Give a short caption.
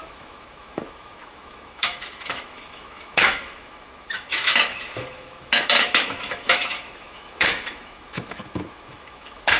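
Firewood being split on a homemade splitting machine.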